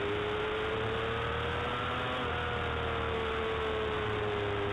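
Honda CBR250RR's 250 cc inline-four engine running hard at high revs, recorded onboard. Its pitch climbs slightly to about two seconds in, eases off a little, then rises again near the end, under a heavy rush of wind noise.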